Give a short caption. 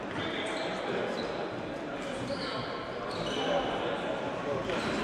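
Indoor floorball game in an echoing sports hall: players calling out, short high squeaks of shoes on the wooden floor, and occasional sharp clacks of stick on ball.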